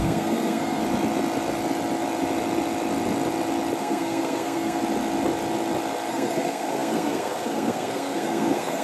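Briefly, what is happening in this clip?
Arctic Cat 650 V-twin ATV engine at full throttle under acceleration.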